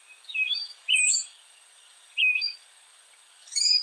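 Birds chirping: four short bursts of quick, high chirps with quiet gaps between them, the last burst the busiest, over a faint hiss.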